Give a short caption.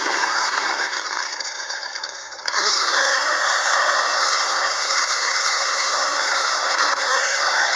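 Angle grinder with a thin cutting disc cutting through the outer sheet-steel skin of a classic Mini's inner wing, a steady motor whine over the hiss of the cut.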